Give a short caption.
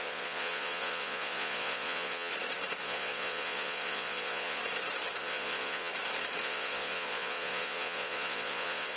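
Belt-driven 1935 engine lathe running, powered by its 1.5 kW electric motor through a belt and dry-clutch pulley, giving a steady mechanical whir.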